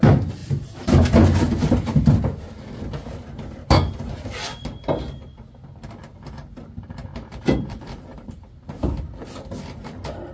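Knocks, thumps and rustling as a bent roll-cage main hoop tube is worked into place inside a car's cabin. A sharp knock about three and a half seconds in leaves a short metallic ring.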